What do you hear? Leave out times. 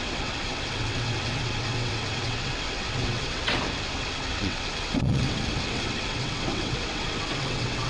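Distant fireworks going off as low booms.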